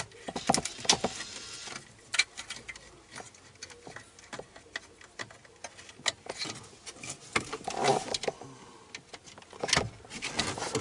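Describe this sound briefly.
Scattered clicks, taps and rustling from handling a factory car radio, its metal case and wiring knocking against the plastic dash opening as it is worked into place.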